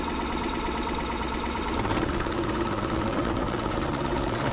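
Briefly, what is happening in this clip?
Wood lathe running with a steady motor hum as a turning tool cuts a spinning birch bowl blank.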